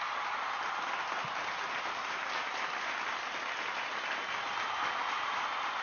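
Audience applauding: dense, steady clapping with no break.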